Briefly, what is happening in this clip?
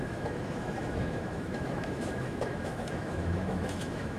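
Blitz chess hall ambience: a steady background hiss of a large playing hall with a faint constant high tone, broken by scattered sharp clicks of chess pieces being set down and chess clocks being pressed.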